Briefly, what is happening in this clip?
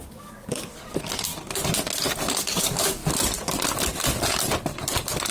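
A dog chewing and pawing at an empty plastic water bottle on a plastic sheet.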